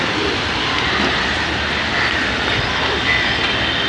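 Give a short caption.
Steady rushing noise of a shallow river running over rocks.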